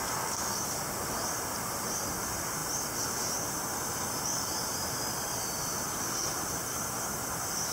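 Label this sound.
chirping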